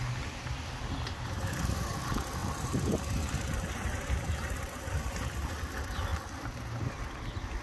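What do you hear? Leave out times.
A 1946 Shelby bicycle being ridden on pavement: tyres rolling and wind buffeting the microphone in a steady rumble, with a few light ticks and rattles from the bike.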